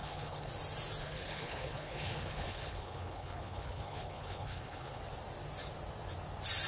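Compressed air hissing out of an air compressor tank's opened bottom drain valve, blowing out the condensed water that collected in the tank, here still quite a bit despite an aftercooler. The hiss starts right away, eases a little with some sputtering, and gets louder again near the end.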